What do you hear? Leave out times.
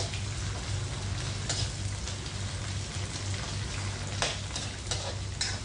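Sliced onions and garlic paste sizzling in hot oil in a nonstick wok, stirred with a metal spoon that clicks and scrapes against the pan at irregular moments. A steady low hum runs underneath.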